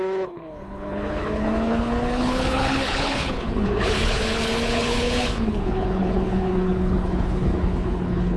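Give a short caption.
Ferrari 360's V8 engine accelerating.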